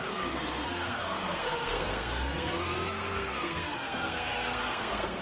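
Front-loader garbage truck lifting a dumpster over its cab, its diesel engine revving to drive the hydraulic lift arms. The pitch rises and falls twice.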